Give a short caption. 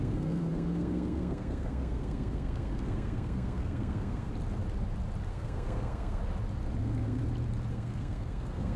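A Jeep's engine running as it drives a flooding trail in heavy rain.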